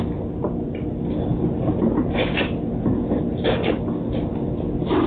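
Soft eating sounds of a person biting and chewing boiled corn on the cob: a handful of short, quiet mouth noises a second or two apart over a faint steady hum.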